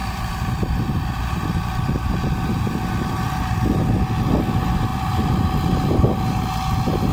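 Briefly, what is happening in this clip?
Tractor engine running steadily while pulling a boom sprayer, growing gradually louder as it comes closer.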